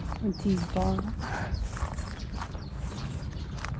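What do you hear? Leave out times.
Footsteps crunching on a gravel path at a steady walking pace, each step a short click, over a low rumble.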